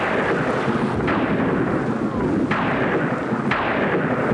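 Thunder in a thunder shower: four sharp cracks about a second apart, each rolling off, over a steady rush of rain.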